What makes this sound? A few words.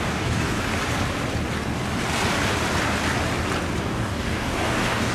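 wind and waves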